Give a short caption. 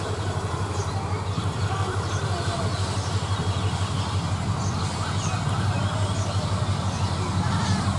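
Diesel locomotive engine running at low power as the train rolls slowly closer, a steady low drone that grows gradually louder. Birds chirp over it.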